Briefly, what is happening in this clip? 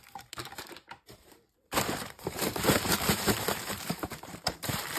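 Plastic candy wrappers and a foil snack bag crinkling as hands pick up and handle the packets, with short pauses.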